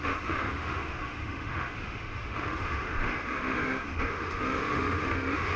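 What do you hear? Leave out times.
Dirt bike engine at racing speed, revving up and down as the rider accelerates and shifts around the track, with a few sharp knocks along the way.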